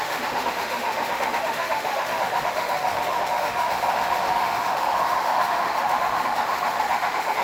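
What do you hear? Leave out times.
Broadway Limited HO-scale model train running along the layout track.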